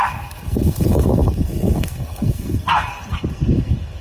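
A dog gives two short, high yips, one just after the start and another about two and a half seconds later. Between them there is low rustling and handling noise from plants being picked close to the microphone.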